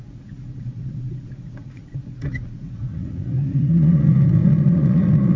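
A small river boat's motor running steadily at low throttle, then opened up about two-thirds of the way through, its pitch rising and the sound getting clearly louder and holding there. A brief click comes about midway.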